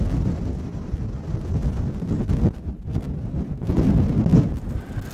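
Wind buffeting the microphone in gusts, a low rumbling noise that eases briefly about two and a half seconds in and again near the end.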